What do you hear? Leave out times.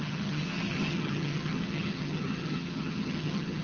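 A steady low engine hum, like a motor vehicle running.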